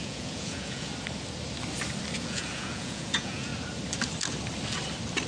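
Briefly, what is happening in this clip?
Steady low wind noise on the microphone.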